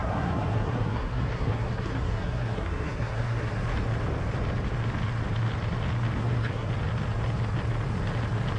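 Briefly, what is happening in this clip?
Steady wind noise buffeting the microphone of a camera carried on a moving bicycle, a constant low rumble with no breaks.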